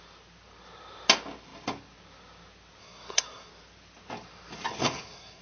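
A Case slip-joint pocketknife with jigged Delrin handles and brass bolsters being handled and set down on a hard tabletop. There are about five separate sharp clicks and knocks, the loudest about a second in.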